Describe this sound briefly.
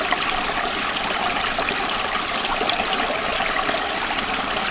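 A small tiered tabletop waterfall fountain running: thin streams of water trickling steadily from its spouts into the pots below.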